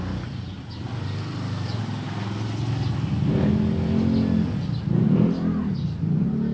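A motor vehicle's engine passing close by, growing louder through the stretch and rising and falling in pitch as it revs.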